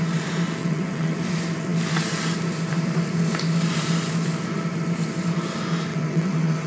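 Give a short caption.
Kone EcoDisc lift humming steadily, heard from inside the car, with a few faint ticks.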